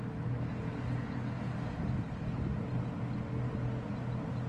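Steady drone of road traffic on a toll-road flyover, a constant low hum under an even wash of tyre noise.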